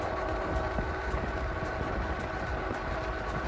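Rad Power RadCity Plus 5 electric bike under way at speed: a steady whine from its hub motor, several tones held at one pitch, over a low rumble of wind on the microphone.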